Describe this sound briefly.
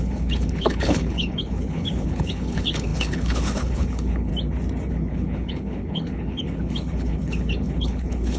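Baby chicks peeping: short, high peeps come singly and in quick runs throughout.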